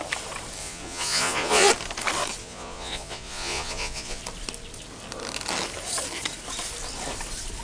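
Irregular rustling and scraping in short noisy bursts, loudest about two seconds in.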